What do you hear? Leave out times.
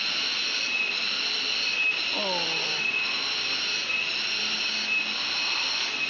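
Chorus of cicadas.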